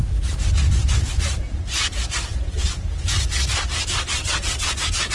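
Rubbing and scrubbing the surface of a freshly fired clay pot in quick, rhythmic scraping strokes, several a second, working off the rough crust left by the firing to uncover the painted design.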